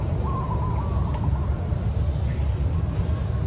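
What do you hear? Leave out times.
A steady, high-pitched insect chorus, typical of crickets.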